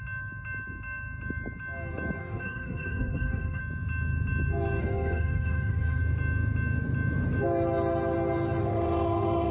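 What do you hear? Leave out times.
BNSF diesel freight locomotives sounding a multi-chime air horn as they approach a grade crossing: three short blasts.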